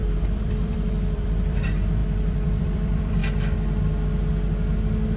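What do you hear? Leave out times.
Cat 308 mini excavator's diesel engine running steadily as the machine works, heard from inside the cab, with a steady whine above the engine.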